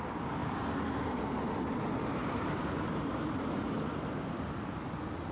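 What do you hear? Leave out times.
Street traffic: a small car drives past.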